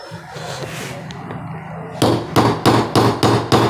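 Hammer tapping a metal drift rod to drive a new bush (bushing) into the base of a steel mixer-grinder jar: a quick, even run of sharp strikes, about four a second, starting about two seconds in.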